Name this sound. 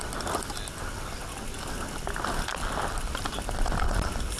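splashing water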